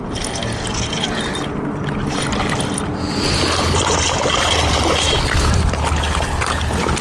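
Spinning reel being cranked to reel in a hooked fish, with water sounds at the shore's edge. Scattered clicks and rattles grow busier about halfway through as the fish is brought in.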